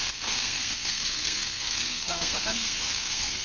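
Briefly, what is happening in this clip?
Beef, rice and corn sizzling steadily on a hot iron sizzle plate while a spoon stirs them.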